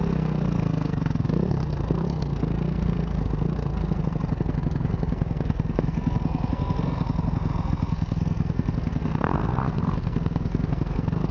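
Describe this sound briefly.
Off-road enduro motorcycle engine running hard, its pitch rising and falling again and again as the throttle is opened and closed over rough ground.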